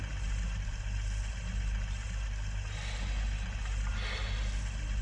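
A steady low hum, with faint breaths close to a handheld microphone about three seconds in and again a little after four seconds.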